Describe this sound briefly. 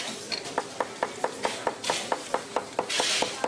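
Plastic packaging rustling and crinkling in short bursts as tablets are slid across and handled.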